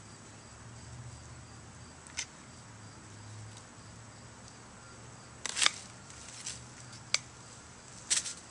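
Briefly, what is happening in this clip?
Crickets and other insects chirping in a steady high drone, with scattered sharp snaps and rustles from pumpkins being cut off their dry vines and picked up.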